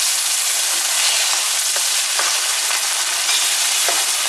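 Tomato spaghetti sauce sizzling steadily in a non-stick frying pan after a glass of water has been added. A spatula stirs it near the end with faint scraping ticks.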